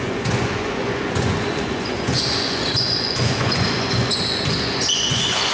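A basketball being dribbled on a hardwood court, thudding about twice a second. From about two and a half seconds in, sneakers squeak sharply on the floor as players cut and stop.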